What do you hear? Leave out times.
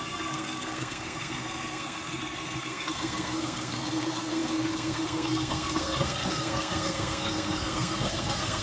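Toyota Sienna minivan engine idling, with a whine that slowly rises and falls in pitch.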